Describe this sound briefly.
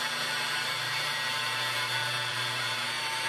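Corded rotary polisher with a foam pad running steadily while it is worked across car paint: an even motor whine over a low hum.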